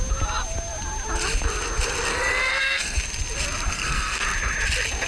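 A flock of domestic hens crowding in to be hand-fed, clucking and squawking in short gliding calls. The loudest is a drawn-out squawk rising in pitch about two and a half seconds in.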